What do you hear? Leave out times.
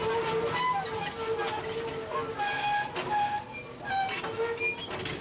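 Small narrow-gauge locomotive running with a low drone, its wheels squealing against the rails on a tight curve: a string of short high squeals that shift up and down in pitch.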